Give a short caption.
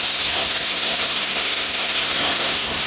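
Sandblasting gun in a blast cabinet spraying aluminum oxide grit at 85 PSI against sheet steel: a steady hiss of air and grit, with a faint steady whistle-like tone underneath.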